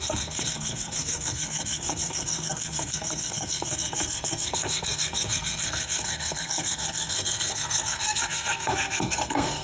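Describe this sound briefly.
A whetstone is rubbed rapidly back and forth by hand along the wet blade of a Chinese cleaver, making a steady, rhythmic scraping grind.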